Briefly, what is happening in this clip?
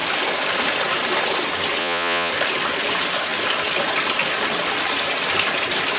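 Steady rush of pumped water flowing from the inlet pipe through a homemade koi-pond fleece filter.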